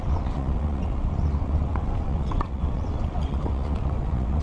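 Tennis ball strikes on a Prince EXO White 100 racket and ball bounces on a hard court: a few sharp pops, about two seconds in, again just after, and near the end, over a steady low rumble.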